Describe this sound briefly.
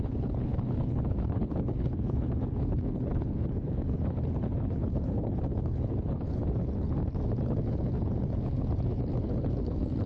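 Cruiser motorcycle engine running steadily at road speed, heard from the rider's seat with wind rush over it.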